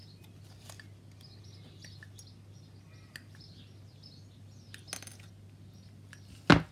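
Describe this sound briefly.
Plastic model kit parts and a parts sprue being handled and set down on a cutting mat.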